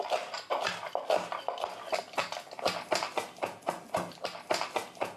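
Kitchen knife chopping fresh basil finely on a wooden cutting board: a quick, irregular run of blade knocks on the wood, about four a second.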